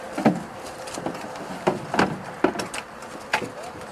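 A handful of sharp clicks and knocks at irregular intervals, over a faint steady hum.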